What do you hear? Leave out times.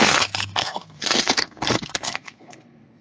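Crinkly plastic wrapper of a trading-card pack crackling and tearing as it is opened by hand.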